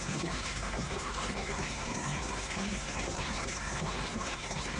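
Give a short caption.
Water running steadily into a koi pond, with koi splashing at the surface as they feed on floating pellets.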